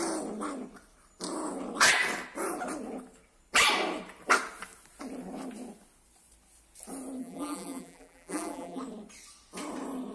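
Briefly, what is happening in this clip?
Small black-and-tan dog growling and snarling in short repeated bursts while mouthing a person's arm, with a few louder outbursts.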